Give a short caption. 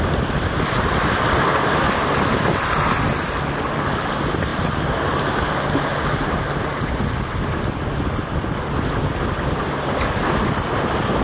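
Wind buffeting the microphone over a boat's engine running steadily with a low hum, and water rushing and splashing.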